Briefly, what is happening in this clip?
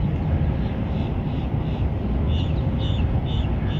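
Steady low rumble.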